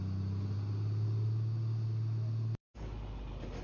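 Diesel engine of a truck-mounted crane running steadily with a loud, low, even hum. After a short break about three seconds in, it gives way to the quieter, rougher rumble of a heavy dump truck and road traffic.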